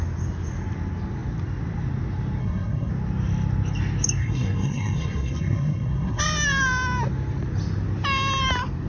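Calico cat meowing twice, a longer meow and then a shorter one, each falling slightly at the end, over a steady low background hum.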